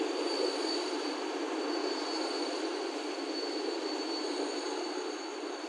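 Open freight coal wagons rolling past. Their wheels make a steady, dense rolling rumble on the rails, with a thin high squeal running over it that fades near the end.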